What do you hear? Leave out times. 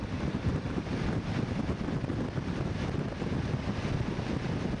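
Inside the cabin of a 2012 Mini Cooper S lapping a race track: a loud, steady rush of wind, road and tyre noise. The turbocharged 1.6-litre four-cylinder engine is heard under load beneath it.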